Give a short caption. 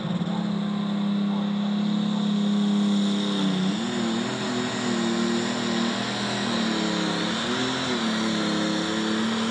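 Light limited super stock pulling tractor's engine running flat out under the load of the weight sled.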